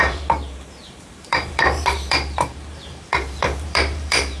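A claw hammer knocks on the top of a wooden pestle, driving it down into a stone mortar to crush red chilies for sambal. The sharp knocks come about three to four a second, in three quick runs with short pauses between them.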